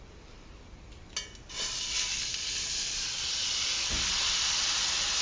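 Beef chuck roast laid into hot oil in a skillet, sizzling as it sears: quiet at first, then a sudden steady sizzle starts about one and a half seconds in and holds. A short click comes just before it, and another near the end.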